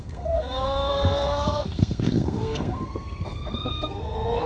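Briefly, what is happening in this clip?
Backyard hens calling.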